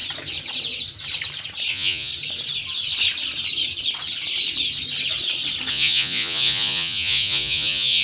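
A flock of about nineteen-day-old joper (ayam kampung super) chicks peeping without pause, many short, high, falling cheeps overlapping.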